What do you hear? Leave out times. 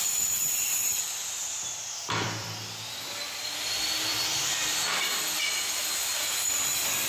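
Electric power tools working teak.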